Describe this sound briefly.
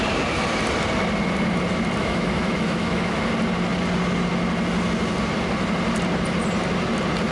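Diesel passenger locomotives running in a train shed, a loud steady engine rumble.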